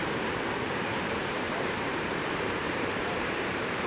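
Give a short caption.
Steady rush of a shallow river running over rocks, an even hiss with no breaks.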